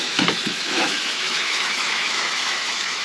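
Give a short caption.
Mushrooms, peppers, onions and okra sizzling steadily in a frying pan while being stirred with a utensil.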